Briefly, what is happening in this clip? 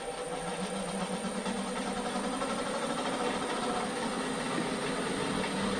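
Bridgeport milling machine's spindle running while a long drill bit feeds down into a metal bar held in the vise, drilling a hole.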